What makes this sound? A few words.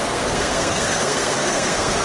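wind noise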